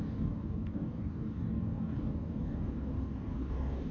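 Steady low road rumble of a moving taxi, heard from inside the car's cabin.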